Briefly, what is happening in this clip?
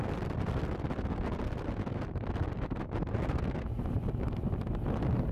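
Heavy wind buffeting the microphone on a bass boat running fast across open water. Under it, the steady run of the boat's Mercury OptiMax Pro XS two-stroke outboard and the hull on the chop.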